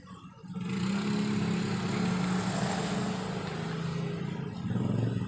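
An engine running steadily with an even pitch, starting about half a second in and dropping away about a second before the end.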